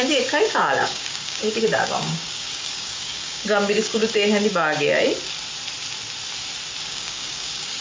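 Sliced onions and green chillies sizzling steadily in hot oil in a frying pan. A voice speaks in short phrases over the sizzle, near the start and again about three and a half to four and a half seconds in.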